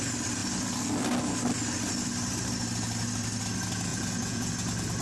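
2009 Harley-Davidson XR1200's 1200 cc air-cooled V-twin idling through a newly fitted aftermarket Vance & Hines exhaust, with two quick throttle blips about a second in.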